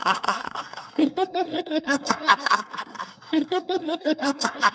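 Kuntilanak ghost laugh: a woman's high-pitched cackling "hihihi", in three runs of quick pulsed laughs.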